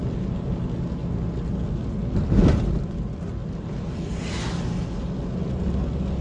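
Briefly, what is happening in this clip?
Inside a car's cabin on a wet road in the rain: steady low drone of the engine and tyres on wet pavement.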